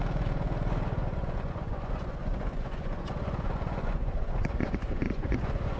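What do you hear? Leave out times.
Small scooter-type motorbike's engine running steadily while riding over a rough grass track, swelling and easing in spells, with scattered knocks and rattles from the bumpy ground.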